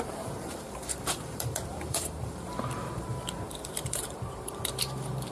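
A hen's egg tapped and cracked open with a knife blade: a few scattered sharp clicks and cracks of eggshell, the loudest a little over two seconds in and another near the end.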